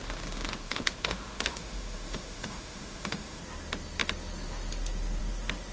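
Irregular light clicks and taps, bunched together at times, over a steady low hum.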